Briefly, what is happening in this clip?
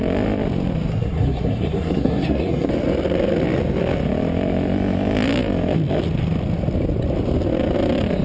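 Dirt bike engine revving up and dropping off again and again under hard riding, heard from the rider's helmet camera, with bursts of wind rush on the microphone.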